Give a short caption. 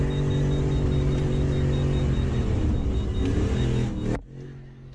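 2005 Toyota 4Runner's 4.7-litre V8 engine revving hard in loose sand, its pitch climbing and falling again and again with the throttle.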